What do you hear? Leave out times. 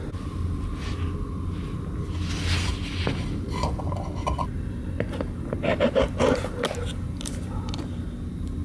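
A cat meowing several times in short calls.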